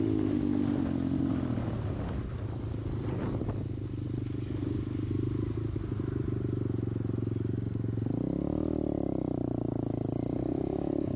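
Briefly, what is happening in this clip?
125cc dirt bike engine running while ridden, its pitch falling and rising with the throttle.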